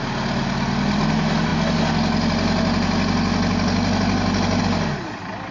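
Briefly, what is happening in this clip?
CASE 770 backhoe loader's diesel engine running and working the front loader bucket, its speed rising and falling.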